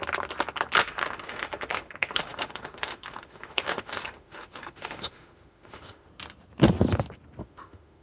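Rapid small clicks and rattles of hard plastic blind-fitting parts being handled, with a louder knock about seven seconds in.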